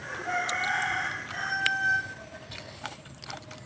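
A rooster crowing once: one long call of about two seconds, ending about halfway through, with faint short clicks around it.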